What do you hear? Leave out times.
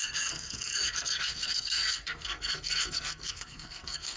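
Rust and flaking paint being scraped off the steel drum of a concrete mixer.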